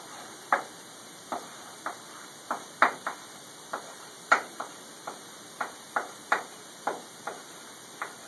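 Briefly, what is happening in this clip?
Chalk writing on a blackboard.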